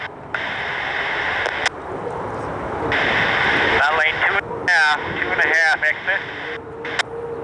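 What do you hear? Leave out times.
Unlimited hydroplane's turbine engine running at speed.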